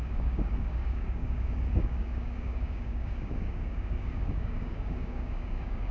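Low steady rumble from a passing container ship's engines, mixed with wind buffeting the microphone. A faint steady hum comes in about halfway through.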